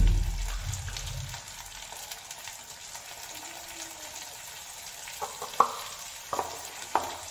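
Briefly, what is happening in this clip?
Peas and onion frying in oil in a steel kadhai over a gas flame: a steady sizzle.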